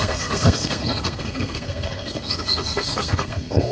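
German Shepherd panting with its mouth open, a steady quick run of breaths, with one short louder sound near the end.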